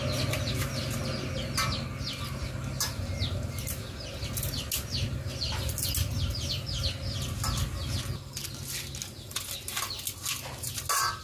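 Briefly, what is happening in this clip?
Scissors snipping the antennae and legs off raw prawns: a scatter of short, sharp clicks at an uneven pace.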